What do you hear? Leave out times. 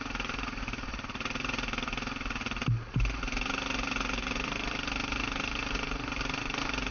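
Motorcycle engine running at low speed under load while climbing a rough rocky trail.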